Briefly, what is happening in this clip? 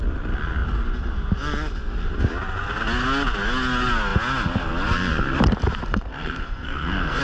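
Yamaha YZ250's 250 cc single-cylinder two-stroke engine revving up and down under hard riding, heard onboard, with knocks and rattles as the bike crosses rough ground.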